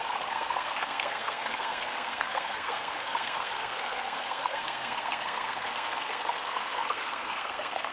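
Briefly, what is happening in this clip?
Brook rushing and babbling over stones.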